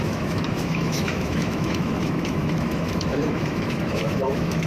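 Steady low background hum with scattered light clicks and rustles of hands taking food from a plastic-covered table during a boodle fight meal; faint voices murmur from about three seconds in.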